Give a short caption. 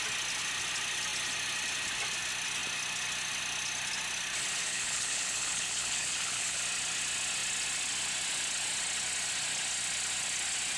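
Engine of an agria 2500 two-wheel tractor with a stone burier, running steadily.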